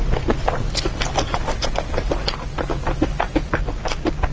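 Close-miked eating: a steady run of wet mouth clicks and smacks from chewing, about four to five a second.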